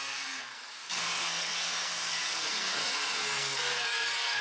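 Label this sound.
angle grinder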